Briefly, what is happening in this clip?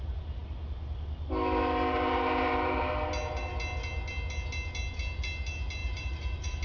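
CSX diesel locomotive's air horn sounding for a grade crossing: three blasts, long, short, long, over a steady low rumble of the approaching train. A bell rings fast and steadily from just after the first blast until the last one ends.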